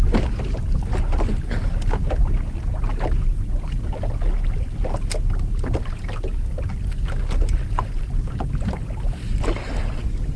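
Wind rumbling on the microphone, with irregular small taps and splashes of water chop against a fishing boat's hull.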